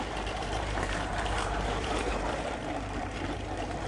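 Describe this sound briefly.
HO-scale model train running, picked up close by a camcorder riding on one of its wagons.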